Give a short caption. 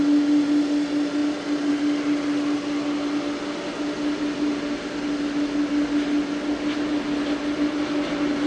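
Pratt & Whitney PW4000-series turbofans of an All Nippon Airways Boeing 777-300 running at taxi power.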